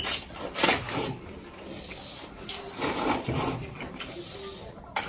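Noodles being slurped from a bowl held to the mouth: a short slurp about half a second in and a longer one around two and a half seconds in.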